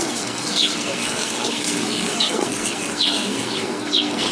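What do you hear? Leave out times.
Small birds chirping.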